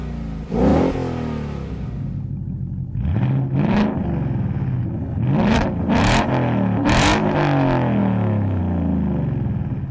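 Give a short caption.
2015 Mustang GT's 5.0-litre Coyote V8 through a Flowmaster Outlaw catback exhaust with the factory resonator deleted, giving an aggressive exhaust note. It is revved again and again, the pitch climbing and falling with each blip.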